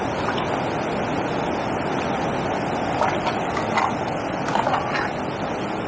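Steady rushing of water pouring over a river weir, mixed with wind on the microphone, with a few short clicks about halfway through.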